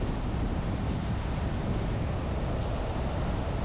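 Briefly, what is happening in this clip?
Steady road and wind noise of a car on the move.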